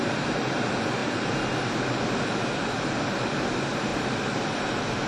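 Steady rushing noise inside the cockpit of a two-seat MiG-29UB fighter jet in flight: airflow and jet engine noise at an even level, with no tones or knocks standing out.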